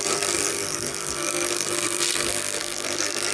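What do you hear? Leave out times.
Steady electrical hum with a crackly hiss from a small loudspeaker's bare voice coil fed mains current through a small transformer, the coil being driven until it burns out.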